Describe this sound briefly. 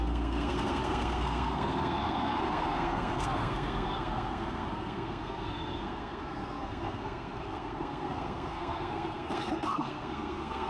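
Road traffic passing steadily.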